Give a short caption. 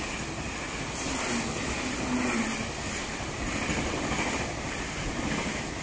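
Passenger train passing close by at speed along a station platform: a steady rush of wheel and track noise.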